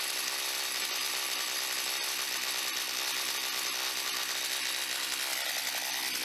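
Poulan two-stroke gas chainsaw engine running steadily, newly running again after new fuel lines, filter and carburettor but still needing a little tuning. About five and a half seconds in it revs up, the pitch rising and then holding higher.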